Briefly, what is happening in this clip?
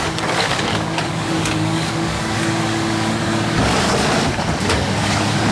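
Hydraulic excavator's diesel engine running steadily under load, with several spells of timber cracking and roofing crunching as the machine tears down a barn roof.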